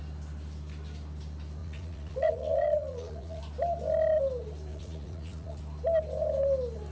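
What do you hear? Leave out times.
Caged Barbary doves (puter) cooing.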